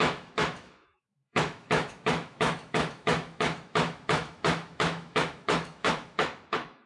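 Plastic-faced mallet tapping the end of a Thunder Tiger Pro .46 glow engine's crankshaft to drive it out of the crankcase. There are three taps, a short pause about half a second in, then a steady run of about three taps a second that grows lighter near the end.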